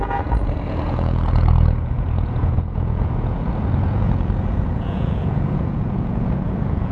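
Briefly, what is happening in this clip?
Motorcycle engine running in slow city traffic.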